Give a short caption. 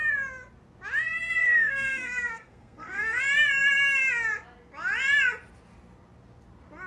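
Domestic cat meowing repeatedly: about six drawn-out calls that rise and fall in pitch, the third and fourth the longest.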